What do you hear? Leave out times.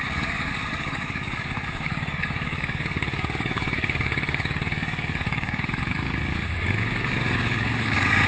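Yamaha Ténéré adventure motorcycle's engine running while riding a forest track, mixed with steady wind noise on the camera.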